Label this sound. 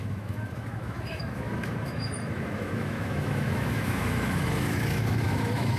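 motorcycle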